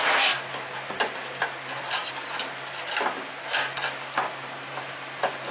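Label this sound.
dipstick handling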